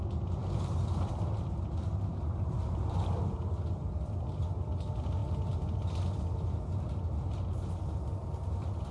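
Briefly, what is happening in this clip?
Onboard a Scania K230UB Omnilink bus under way: the Scania DC09 diesel engine runs with a steady low drone, a faint whine comes from the ZF Ecomat automatic gearbox, and frequent clicks and rattles come from the saloon's panels and fittings.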